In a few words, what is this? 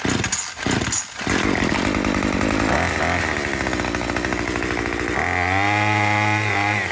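string trimmer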